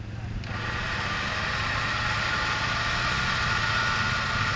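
Off-road vehicle engines running steadily, with a faint steady whine above the engine sound.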